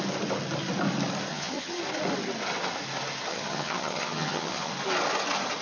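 Indistinct crowd chatter over a steady hiss, with a few sharp knocks as a polar bear pushes a hollow plastic barrel about on concrete.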